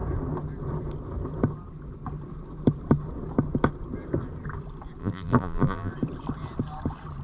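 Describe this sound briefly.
Kayak paddling on calm water: paddle strokes with irregular sharp clicks and knocks over a steady low rumble.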